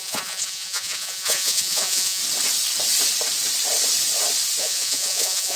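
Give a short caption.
Ginger-garlic paste sizzling in hot oil in a metal karahi (wok), as a hiss throughout. A metal spoon stirs it, scraping and clinking against the pan many times.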